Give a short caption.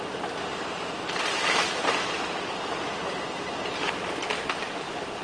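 Demolition-site noise on a handheld camera's microphone.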